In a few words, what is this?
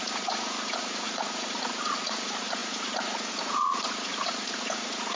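lion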